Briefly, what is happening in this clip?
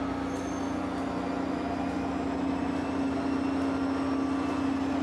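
A Connecticut DOT diesel locomotive and its commuter coaches roll to a stop beside the platform. The diesel engine runs with a loud, steady drone.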